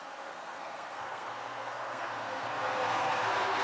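A steady rushing noise that grows gradually louder.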